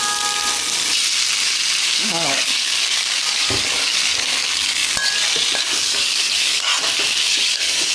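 Pulled pork and barbecue sauce sizzling steadily in an aluminium pan on the stove while being stirred, with a couple of sharp knocks of the utensil against the pan in the second half.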